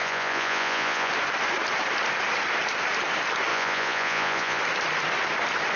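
A crowd applauding, a dense, steady clapping of many hands.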